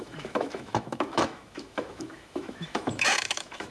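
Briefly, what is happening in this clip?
A wooden cupboard being opened and things moved about on its shelves: an irregular run of knocks and clicks of wood and crockery.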